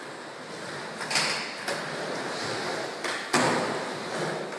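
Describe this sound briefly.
Skateboard wheels rolling over wooden skatepark ramps, close by.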